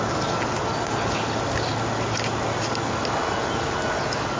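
Light, scattered clicks and taps of hands handling a paintball marker's grip frame and internal wiring, a few irregular ticks over a steady background hiss and low hum.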